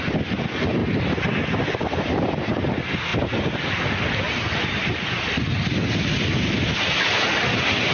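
Strong wind buffeting the microphone, a loud, gusty low rumble. Near the end, waves washing onto the beach add a hiss.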